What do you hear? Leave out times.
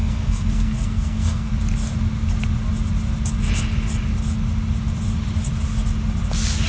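Pencil scratching on sketchbook paper in short, intermittent sketching strokes over a steady low hum.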